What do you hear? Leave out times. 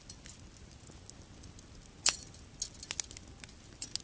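Wood campfire crackling, with light metallic clicks and rattles from a folding metal grill grate being handled and unfolded. Scattered sharp clicks.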